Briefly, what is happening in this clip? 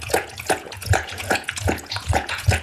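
A pit bull lapping and licking at a nearly empty glass bowl.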